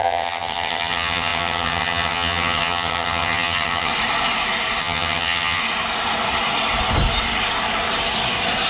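Double-headed steam train, LNER A4 60007 Sir Nigel Gresley and BR Standard 70000 Britannia, pulling slowly away from a station, heard from a carriage window. A brief whistle sounds at the very start, then a steady rush of steam and rolling stock, with a single low thump about six and a half seconds in.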